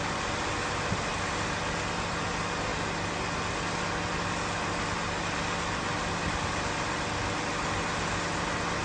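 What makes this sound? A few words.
vehicle engine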